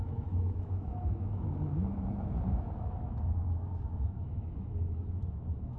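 A motor vehicle's engine running, a steady low rumble whose pitch rises briefly about one and a half seconds in.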